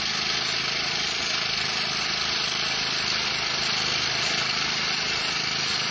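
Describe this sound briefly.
Core drilling machine running steadily as its core bit cuts down into a concrete block, a continuous even motor and cutting noise.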